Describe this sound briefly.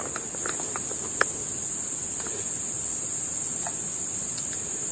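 Steady high-pitched chorus of insects.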